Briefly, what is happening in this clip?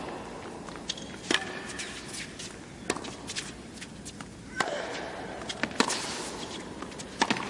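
A long tennis rally on a hard court.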